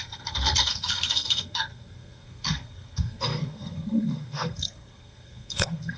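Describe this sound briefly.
Typing on a computer keyboard: irregular keystrokes in short runs, with a few sharper, louder key clicks scattered through.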